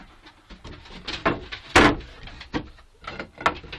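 A series of irregular knocks and bumps, about half a dozen, the loudest about two seconds in.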